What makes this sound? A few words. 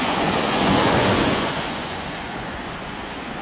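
ocean waves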